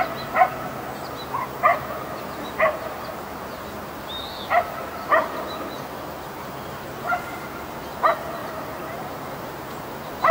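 California quail calling: short, sharp single notes repeated at irregular intervals, about a dozen in all, with one higher, slurred note near the middle.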